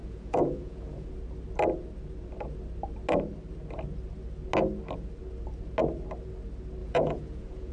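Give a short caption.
Water knocks and splashes in a bathtub, heard underwater through a GoPro's housing, as a fishing lure is worked through the water by hand.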